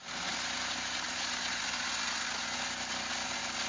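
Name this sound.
log splitter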